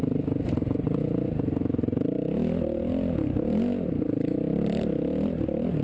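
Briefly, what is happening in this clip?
Off-road dirt bike engine running hard, its note rising and falling constantly as the rider works the throttle over rough ground, heard from the rider's helmet.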